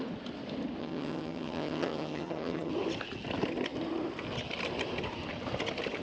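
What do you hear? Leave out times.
Guerrilla Gravity MegaTrail mountain bike rolling fast down a dirt singletrack: steady tyre noise on the dirt, broken by frequent small knocks and rattles from the bike over bumps.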